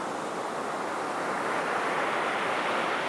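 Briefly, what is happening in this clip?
Ocean surf breaking on a sandy beach.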